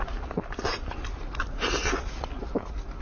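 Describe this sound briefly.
Close-miked eating of braised meat on the bone: irregular biting and chewing with sharp clicks and crackles, over a low steady hum.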